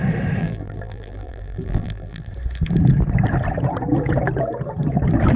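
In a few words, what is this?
scuba regulator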